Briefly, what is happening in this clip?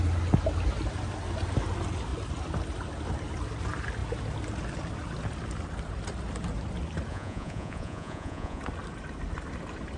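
Small mountain creek running over rocks, a steady rushing babble.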